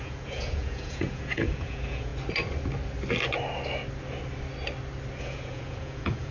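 About seven light clicks and taps at uneven spacing, over a low steady hum.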